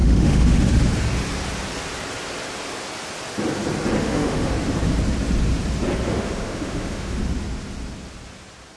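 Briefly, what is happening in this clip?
Thunder rolling over steady rain.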